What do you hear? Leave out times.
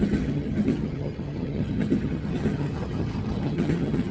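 Freight train of loaded flatcars rolling past: a steady rumble of steel wheels on rail, rising and falling in waves, with repeated clacks as the wheelsets cross rail joints.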